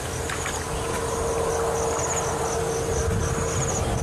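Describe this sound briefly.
Insects chirping in the countryside: a steady high-pitched chorus with rapid, evenly repeating chirps, over a low rumble of wind on the microphone.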